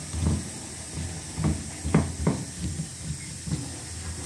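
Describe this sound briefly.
Stone pestle pounding and grinding peanuts into a chilli paste in a stone mortar, making peanut sambal.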